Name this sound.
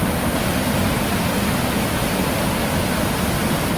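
waterfall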